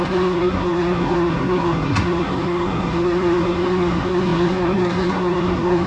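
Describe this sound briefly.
A 1953 Detroit Diesel two-stroke power unit driving a Corley circular sawmill, running steadily at a constant speed with the blade spinning free and no drop in speed from a cut. Occasional faint knocks are heard over it.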